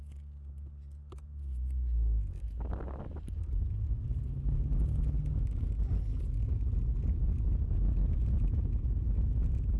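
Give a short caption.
Car driving along a rough dirt track, heard from inside the cabin.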